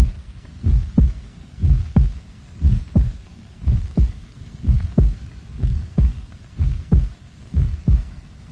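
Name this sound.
thumping pulse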